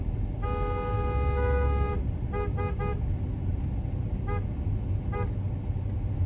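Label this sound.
vehicle horn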